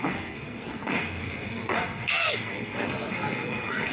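Cadet drill squad on parade: a few sharp, separate stamps about a second apart, and a short shouted drill command a little past the middle.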